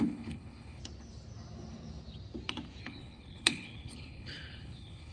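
A handful of light, sharp metallic clicks, spaced irregularly, as a freshly turned chuck key is fitted into and worked in the socket of a lathe chuck.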